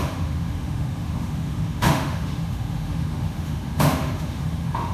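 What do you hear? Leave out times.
Kitchen ambience: a steady low hum of running kitchen machinery.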